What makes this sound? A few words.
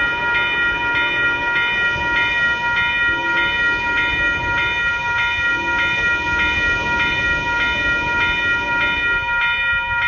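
train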